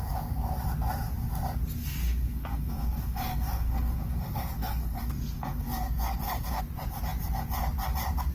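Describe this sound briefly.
Chalk pencil scratching on a chalkboard in quick, repeated strokes as lettering is traced and shaded. It pauses briefly a few times, over a low steady hum.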